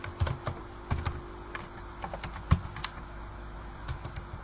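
Computer keyboard being typed on: irregular, unhurried keystroke clicks with pauses between them, one louder keystroke near the middle.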